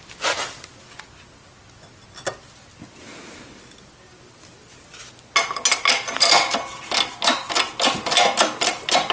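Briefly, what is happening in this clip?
Shop press running as its ram presses a new carrier bearing onto a GM 10-bolt differential carrier through an old bearing race. A few scattered knocks while the parts are set in place.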